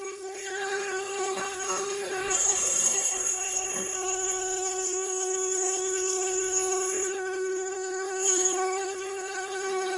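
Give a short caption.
Mini CNC router's two 800 W spindles running at steady speed, whining as the cutters mill into a wooden board.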